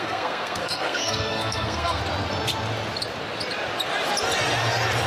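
Steady murmur of a large arena crowd during live play, with a basketball being dribbled on a hardwood court as a few separate sharp knocks, the clearest about two and a half seconds in and near the end.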